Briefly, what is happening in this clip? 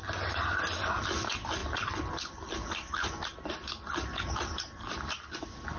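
Close-miked chewing of crispy fried pakoras, with many quick, sharp crunches.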